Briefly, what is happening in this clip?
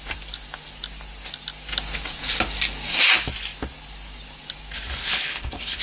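Hands rubbing and pressing brown packing tape down onto cardboard, with scattered rustles and clicks.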